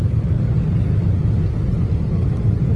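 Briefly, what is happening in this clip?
Steady low rumble of cabin noise inside a jet airliner, its engines and the rush of air over the fuselage, heard from a window seat during the approach.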